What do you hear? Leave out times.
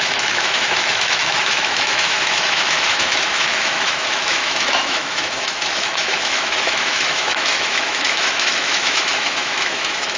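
N scale model passenger train running on track: a GE 70-Tonner on a Tomy-Tec mechanism pulling a 12-car Kato Daylight set, its many small wheels making a steady fine rattling hiss that eases off a little.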